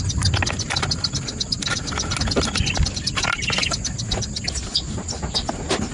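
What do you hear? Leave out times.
Scattered light metallic clicks and clinks of hand tools and small steel parts being fitted to a Lambretta scooter engine's primary-drive side, over faint bird chirps.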